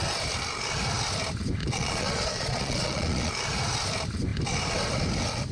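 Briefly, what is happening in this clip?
Hand-cranked ice auger boring through lake ice: a steady grinding crunch of the blades cutting the ice, broken by three short pauses in the turning.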